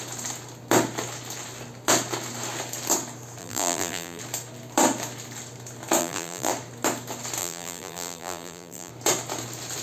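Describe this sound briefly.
A tightly packed shipping parcel being torn and crumpled open by hand.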